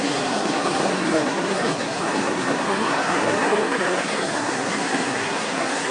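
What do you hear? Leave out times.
Florida East Coast freight train's empty autorack and intermodal well cars rolling past: a steady, loud rumble of steel wheels on rail with some wheel squeal.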